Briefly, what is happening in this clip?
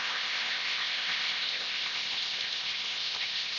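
Egg batter frying in hot oil in a wok.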